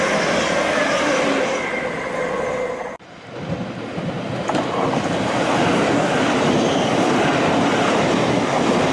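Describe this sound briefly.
Grand Central Class 180 diesel multiple unit passing at speed, its engine and transmission tone sinking slowly in pitch over rail noise.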